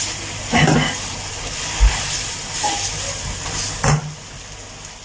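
Pasta and vegetables sizzling in a stainless frying pan while a slotted metal spatula stirs and tosses them. The spatula knocks sharply against the pan about a second in and again about four seconds in, and the sizzle quietens after the second knock.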